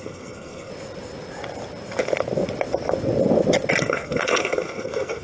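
Handling noises of gear and gloves on the ice: irregular sharp clicks, crackles and rustles starting about two seconds in, with boots shifting on the icy surface.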